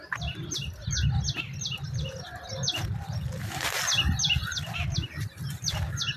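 A bird calling over and over, short high chirps at about three a second, with a few soft crackles of footsteps in dry undergrowth.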